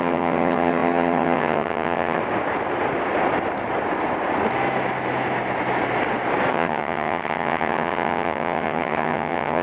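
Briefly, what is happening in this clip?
Car driving at speed on an open road.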